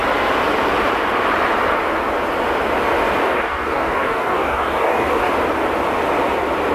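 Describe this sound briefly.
Twin jet engines of a Boeing 777-200ER airliner running at taxi power: a steady rumble and hiss as the jet taxis ahead of take-off.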